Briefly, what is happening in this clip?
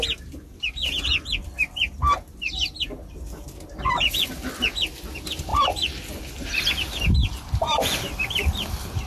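Chicks peeping continually: many short, high, falling cheeps.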